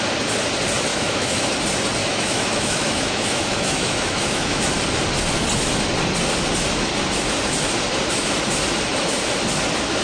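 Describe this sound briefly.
Fully automatic chain link fence weaving machine running: a loud, steady mechanical clatter with dense, rapid clicking as it weaves wire into diamond mesh.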